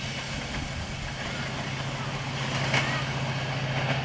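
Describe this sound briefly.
Diesel-hauled passenger train running past close by, its coach wheels clicking over the rail joints, over a steady low drone.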